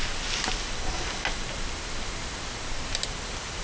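A few faint computer mouse clicks: a single click about one and a half seconds in and a quick pair about three seconds in, over low background hiss.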